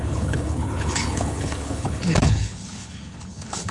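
A person getting into a pickup truck cab, with rustling and handling noises over a steady outdoor rumble, then the door slamming shut with a thud about two and a half seconds in, after which the outside noise is muffled.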